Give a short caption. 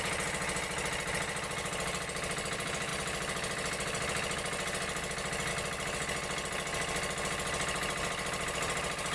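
Outrigger fishing boat's engine running steadily at a constant speed.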